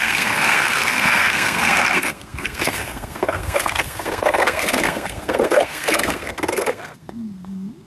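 Hand ice auger drilling a hole through snow-covered ice. The blades make a steady scraping sound for about two seconds, then uneven crunches and scrapes as they cut through the ice, stopping about seven seconds in.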